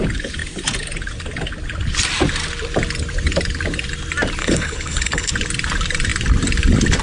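Low, uneven rumble of moving water and wind, with a few faint sharp clicks scattered through it.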